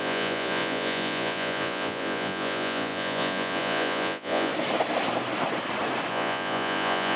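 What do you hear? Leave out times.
Triple Crown RoadRailer trailers of an intermodal freight train rolling past with a steady rumble and wheel clatter.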